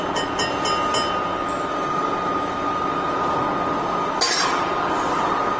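Light metallic clinks, then one loud sharp metal clank about four seconds in, as the boring tool is slid into the steel roller's bore on a boring lathe. A steady high machine whine runs underneath.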